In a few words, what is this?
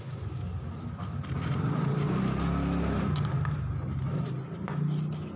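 vehicle engine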